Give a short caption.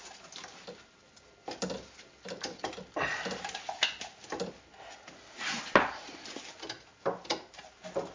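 Irregular metallic clanks, knocks and scrapes as a Lotus Elan M100's radiator and its rusty support frame are tugged and wriggled loose from the chassis.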